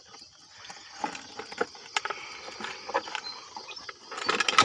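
Plastic gallon-jug eel trap and nylon mesh net bag being handled: scattered rustles and light knocks, thickest and loudest near the end, over a steady high drone of insects.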